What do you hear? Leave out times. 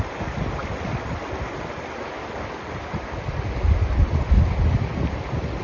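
Floodwater flowing fast, a steady rush of running water from the overflowing river, with wind buffeting the microphone a few times.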